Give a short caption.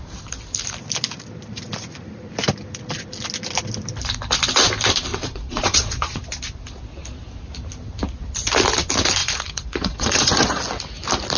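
Clear plastic sleeves and paper rustling and crinkling as hands handle a large photobook and its packaging.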